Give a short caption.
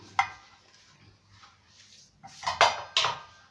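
A cooled-down pressure cooker being opened: its metal whistle weight and lid knock and clank, ringing briefly.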